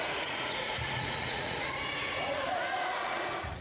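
Live game sound of a women's basketball game in a large indoor gym: the ball bouncing, and players and spectators calling out, echoing around the hall.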